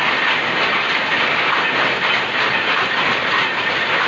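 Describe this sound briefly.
Power looms, a shuttle loom converted to rapier weaving plain cloth among them, running together in a loud, continuous, rapid clatter.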